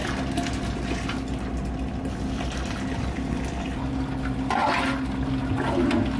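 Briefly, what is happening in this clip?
Hot dashi stock being ladled out of a pot and poured through a cloth strainer.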